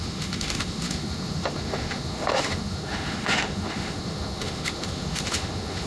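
Camp stove burner hissing steadily while a pot of water heats toward the boil, with two sharp clinks of cookware about two and a half and three and a half seconds in.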